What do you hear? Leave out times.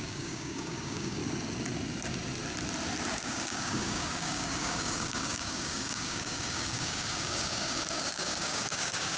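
TOMIX N-gauge model trains, a Meitetsu 8800 Panorama DX set and a KiHa 8200 set, running on track: a steady whir of motors and wheels.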